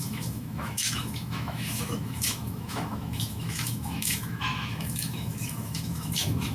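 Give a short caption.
A person eating rice by hand, up close: chewing and mouth smacks with scattered short clicks.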